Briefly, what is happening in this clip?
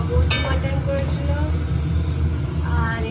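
A loud, steady low rumble runs under several people talking in the background. A metal spoon stirs in a steel kadai.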